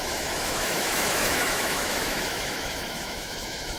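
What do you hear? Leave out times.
Ocean surf: waves washing in as a steady rushing noise that swells and recedes.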